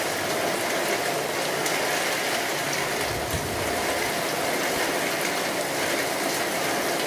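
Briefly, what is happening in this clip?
Steady rain, an even crackling hiss that never lets up.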